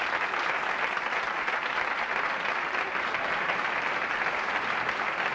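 Studio audience applauding steadily as guests are welcomed on.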